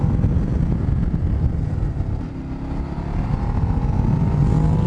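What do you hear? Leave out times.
Ducati Multistrada motorcycle engine under way on the road.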